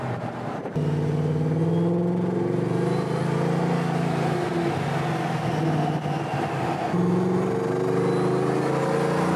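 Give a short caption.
Supercharged V8 of a 2020 Harley-Davidson F-150 pickup pulling under throttle, its exhaust note rising and falling in pitch as it revs.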